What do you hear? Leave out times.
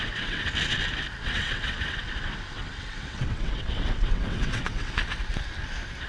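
Wind rushing over the microphone of a camera riding along on a moving road bike, mixed with road rumble.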